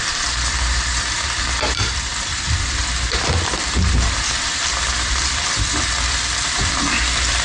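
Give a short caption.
Catfish fillet sizzling steadily as it fries in hot olive oil in a frying pan.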